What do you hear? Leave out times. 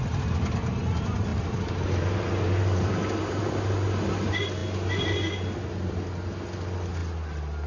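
Jeep engine running loudly as it drives a rough hill track, a steady low drone that shifts pitch a few times as it changes speed.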